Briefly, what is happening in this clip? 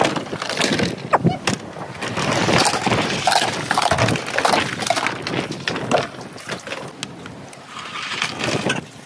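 Small billiard balls rolling down a plastic rain-gutter marble run, with many quick, irregular clacks and rattles as they knock against the gutter and each other.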